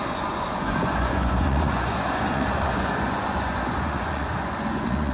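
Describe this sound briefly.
1999 Pierce Lance aerial ladder truck's diesel engine pulling away and accelerating.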